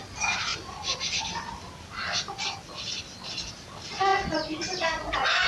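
Felt-tip marker writing on paper, heard faintly as a series of short scratchy strokes. A brief pitched sound, voice- or call-like, comes in about four seconds in.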